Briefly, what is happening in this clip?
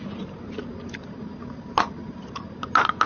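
Close-miked mouth sounds.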